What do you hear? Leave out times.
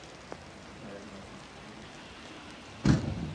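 Light sleet falling outdoors.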